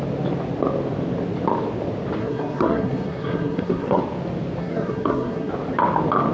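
Pickleball paddles striking a plastic pickleball back and forth in a rally: sharp, hollow pocks about once a second, quickening to four fast exchanges in the last two seconds.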